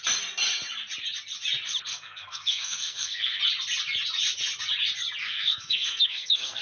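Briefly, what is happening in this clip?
Domestic chicken chicks peeping rapidly and without pause: a dense stream of short, high-pitched, falling peeps.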